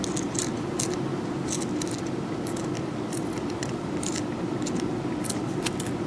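Irregular faint clicks and small scrapes of fine beading wire being twisted tight, held in round-nose pliers.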